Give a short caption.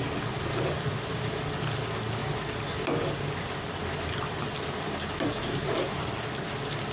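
Chicken pieces simmering in spiced broth in a wok, a low steady bubbling hiss.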